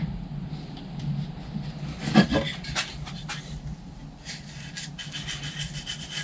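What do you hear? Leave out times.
Paintbrush brushing paint onto a wooden slat: quiet, quick, rhythmic strokes of bristles rubbing on wood, with pauses between runs.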